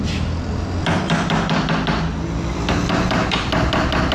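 Quick, sharp metallic taps from a metal hand tool worked against the motorcycle's steel rear frame, about six a second, in two runs with a short pause between them.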